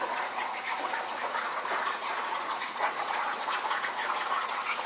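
CNC plasma cutting torch cutting 3 mm metal plate: a steady, crackling hiss from the plasma arc and its air jet.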